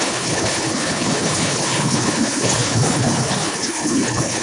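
Potato-and-onion pakoras in wheat-flour batter deep-frying in a wok of hot oil: a steady sizzle of bubbling oil.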